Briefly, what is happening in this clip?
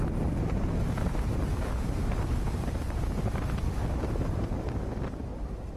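Strong wind buffeting the microphone in a steady, heavy rumble, over the rush of the sea washing along the hull of an oil tanker under way in rough weather.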